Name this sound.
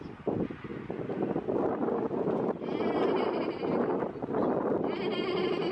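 child voice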